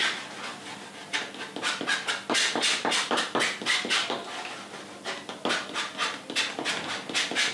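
Palette knife dabbing and scraping paint onto a stretched canvas in short, scratchy strokes, irregular at about three a second.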